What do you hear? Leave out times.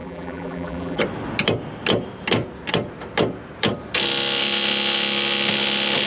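Cordless impact wrench hammering steadily as it drives the screw of a ball joint press, forcing a new ball joint up into a lower control arm.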